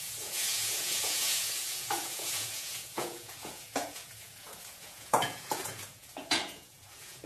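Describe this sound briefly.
Food sizzling in hot oil in a steel wok, stirred with a wooden spatula that scrapes and knocks against the pan.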